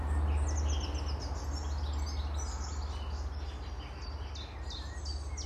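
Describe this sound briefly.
Small birds chirping and calling over a steady low rumble.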